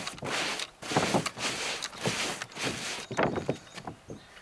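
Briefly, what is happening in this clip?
Long-handled brush spreading roofing tar over a trailer roof.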